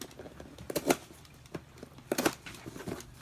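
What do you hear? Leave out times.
Cardboard being folded, creased and handled by hand: irregular rustles and scrapes with scattered sharp taps and clicks.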